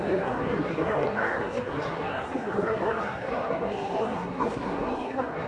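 Indistinct chatter of many people talking at once, with several voices overlapping and no single speaker standing out: a church congregation mingling in the sanctuary before the service.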